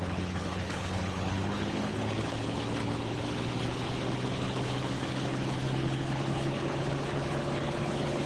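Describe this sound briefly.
1962 Farmall 460 tractor's six-cylinder engine working hard under load, pulling a weight-transfer sled.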